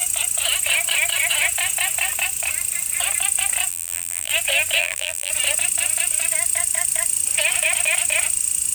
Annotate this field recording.
Ecological pool, Frog chirping, Insect sounds, walking In Bed and Breakfasts